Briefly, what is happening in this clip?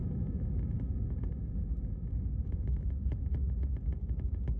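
Cabin noise of an Airbus A320-200 rolling on the ground after landing: a steady low rumble from the wheels and engines, with frequent small clicks and rattles.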